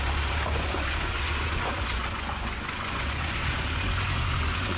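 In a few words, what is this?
SUV engine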